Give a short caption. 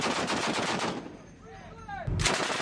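Belt-fed machine guns firing in repeated bursts of automatic fire, about a dozen in all.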